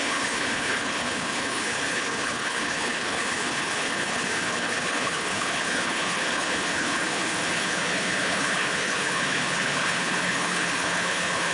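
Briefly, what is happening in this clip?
Mercedes-AMG 5.4-litre "55" V8 started for the first time after an engine swap.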